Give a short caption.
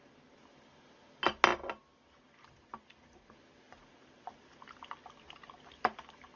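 Clinks and knocks of a bowl and utensils being handled.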